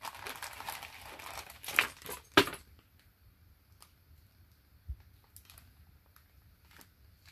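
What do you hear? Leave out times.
Clear plastic parts bag crinkling and rustling as it is handled, with sharp clicks of hard plastic parts knocking together.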